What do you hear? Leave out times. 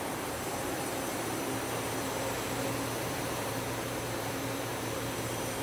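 Doosan Daewoo Puma 2000SY CNC lathe running under power: a steady mechanical hum and whir with faint high whines.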